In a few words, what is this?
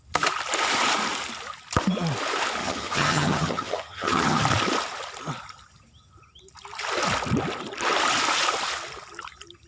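water splashing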